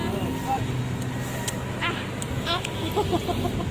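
Outdoor background noise with brief snatches of voices. A low steady hum runs through the middle.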